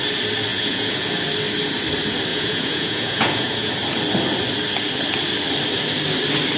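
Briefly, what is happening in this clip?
Steady hiss and hum of room background noise.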